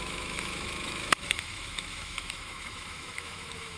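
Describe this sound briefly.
Racing kart engine running under load, its pitch rising and falling as the kart speeds up and slows, under a steady hiss of tyre spray and rushing air on a wet track, with frequent sharp ticks.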